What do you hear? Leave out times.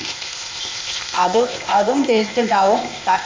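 Marinated prawns shallow-frying in hot oil in a pan, sizzling, as a wooden spatula stirs and turns them, with a voice speaking over the frying.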